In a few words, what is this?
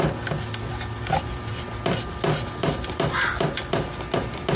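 hand tools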